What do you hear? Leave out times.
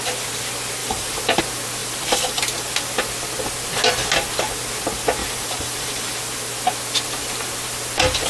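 Irregular light clicks and taps of a metal bottom plate being handled and lined up against a vacuum-tube radio's steel chassis.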